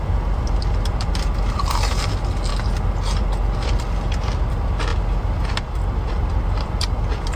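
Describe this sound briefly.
Close-up chewing and crunching of fried chicken tenders, with crisp clicks and paper rustling, over a steady low rumble inside a car.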